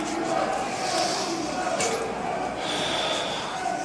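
Indistinct background voices over a steady hum of room noise, with no clear words.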